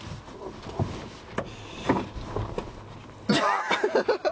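Knocks and rustling of people shifting about inside a car, then loud laughter from about three and a half seconds in.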